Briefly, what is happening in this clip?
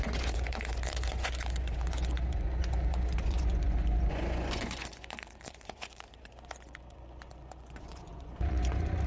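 Car tyre rolling over smartphones on paving stones, their glass screens cracking and crunching in many sharp snaps over a low rumble from the car.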